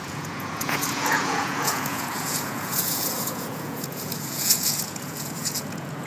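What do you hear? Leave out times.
A German shepherd gnawing on a wooden stick as she rolls in the grass: irregular clicks, cracks and crunching of wood in her teeth, with brief rustles.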